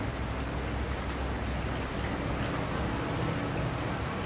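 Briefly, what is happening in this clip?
Soft, faint crackles and rustles of a ripe jackfruit being torn apart by hand on newspaper, over a steady, rain-like hiss.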